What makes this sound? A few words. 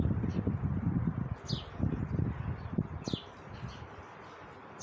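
bird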